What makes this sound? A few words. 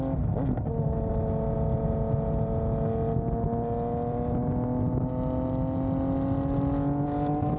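motorcycle exhaust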